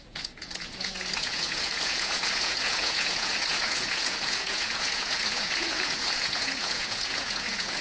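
Audience applauding, a dense patter of hand claps that swells about half a second in and then carries on steadily.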